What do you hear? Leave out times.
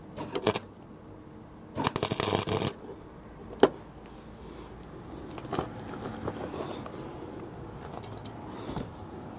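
Gasless flux-core MIG welder striking an arc on thin car-body sheet in two short crackling tack-weld bursts.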